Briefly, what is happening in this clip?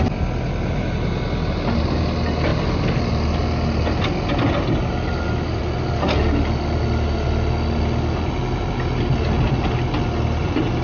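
Shinrai backhoe loader's diesel engine running steadily.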